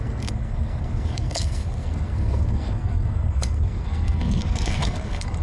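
Low wind rumble on the camera microphone, with a few sharp clicks and rattles from metal pliers and a fish lip grip handling a hooked fish as the hook is worked out.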